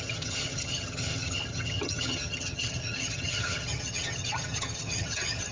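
Wire whisk stirring and scraping around a stainless steel saucepan as chicken stock is whisked into a butter-and-flour roux for a sauce, with small metallic clicks as the wires touch the pan and a sharper tap a little after five and a half seconds in.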